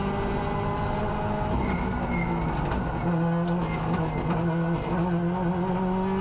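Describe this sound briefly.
Rally car engine heard from inside the cockpit, pulling hard with its pitch climbing through each gear and dropping at every upshift, several times over, with road and tyre noise underneath.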